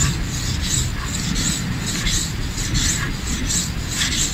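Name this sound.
whetstone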